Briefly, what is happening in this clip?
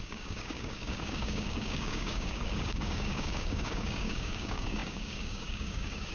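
Wind rushing over the action camera's microphone and knobby tyres rolling over a dirt forest trail as a Nukeproof Mega enduro mountain bike descends at speed, with scattered short clicks and knocks from the bike over bumps.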